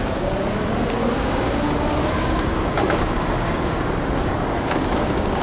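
Steady city traffic noise heard from a moving bicycle, a continuous rumble of passing cars and trucks, with one brief knock about two and a half seconds in.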